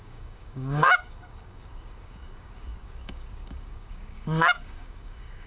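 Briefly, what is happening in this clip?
Geese honking.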